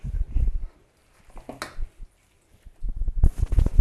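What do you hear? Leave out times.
Hand mixing moringa leaves into batter in a steel bowl.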